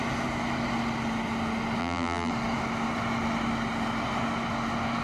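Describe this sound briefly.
Claas Jaguar forage harvester running steadily at working load while chopping maize, a continuous machine drone with a steady hum.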